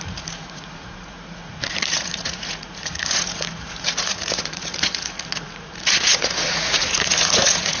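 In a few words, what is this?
plastic packaging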